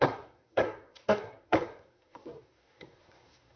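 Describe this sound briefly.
Mallet knocking a wooden top rail down onto its balusters.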